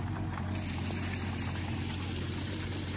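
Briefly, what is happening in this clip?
Mini excavator engine running steadily.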